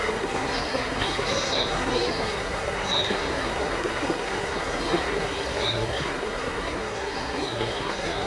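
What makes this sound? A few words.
songbird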